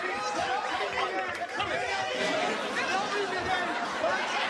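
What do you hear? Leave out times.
Several voices talking over one another at once, a continuous babble with no single clear speaker.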